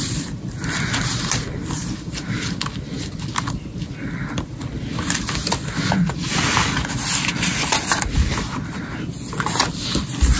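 Pages of a handmade paper-and-card junk journal being turned and handled: faint rustling of paper and card, with a sharp click about one and a half seconds in and a louder one about seven and a half seconds in.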